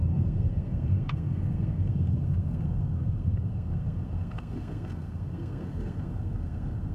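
A car driving, heard from inside the cabin as a steady low rumble of engine and road noise.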